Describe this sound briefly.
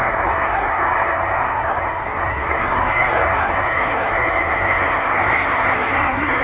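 Airbus A321neo's Pratt & Whitney geared turbofan engines as the airliner lands and rolls out down the runway: a loud, steady jet rush with a thin high whine that slowly falls in pitch as it passes and slows.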